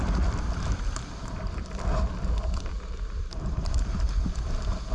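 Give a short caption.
Wind buffeting the microphone of a body-worn camera during a snowboard descent, with the board sliding and scraping over the snow in swells that come and go through the turns.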